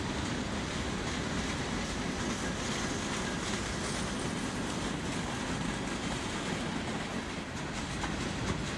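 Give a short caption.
Freight cars rolling past close by: steel wheels clattering over the rails in a loud, steady rumble.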